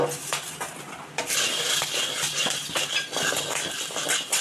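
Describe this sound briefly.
Wooden spatula stirring popped popcorn and unpopped corn kernels in a wok, the kernels rattling and scraping against the pan, with many sharp clicks throughout.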